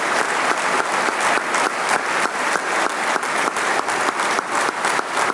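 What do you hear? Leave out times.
A large audience applauding steadily.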